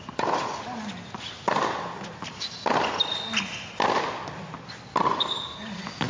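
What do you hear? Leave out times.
Tennis rally on a hard court.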